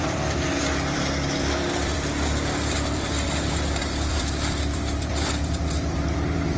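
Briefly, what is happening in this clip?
Wood chipper running steadily as leafy branches are fed in and chipped.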